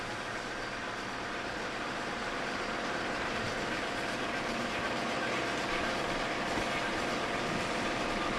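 Steady mechanical running noise with a few faint held tones, slowly growing louder.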